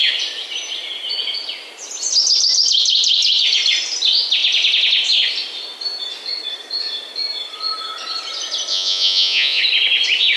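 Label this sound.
bird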